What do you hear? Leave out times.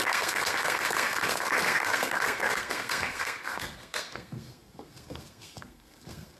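Audience applauding.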